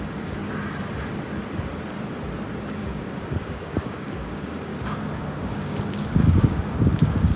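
Water spraying from a hose wand against a pickup truck's body, a steady hiss and patter. Wind buffets the microphone from a little past five and a half seconds in.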